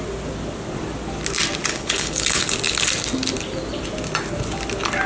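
A crispy leftover-rice dosa being torn apart by hand: a run of sharp crackles and crunches, thickest from about one and a half to three seconds in, with a few scattered cracks after.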